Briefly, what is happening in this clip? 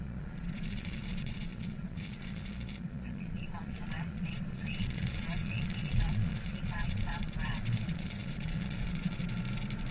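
Car driving on a town road, heard from inside the cabin: steady low engine and tyre noise.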